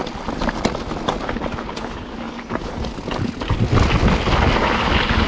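Mountain bike riding over a rough, stony trail: tyres crunching on loose stones and the bike rattling in many short sharp clicks and knocks. Wind rumbling on the microphone gets louder from just under four seconds in.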